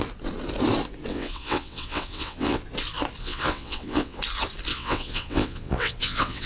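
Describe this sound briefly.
Ice being bitten and chewed close to the microphone: a fast, unbroken run of crisp crunches.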